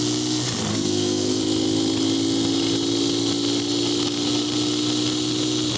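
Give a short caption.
2019 XMOTOS 250cc dirt bike's single-cylinder four-stroke engine accelerating up through the gears.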